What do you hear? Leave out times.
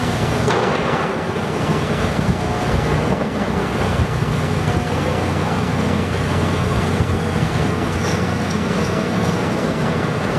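Heavy diesel excavators running steadily with hydraulic whine, working a telescopic-arm clamshell grab.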